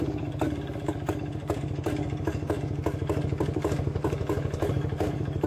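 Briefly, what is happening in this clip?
Rajdoot 175's single-cylinder two-stroke engine idling.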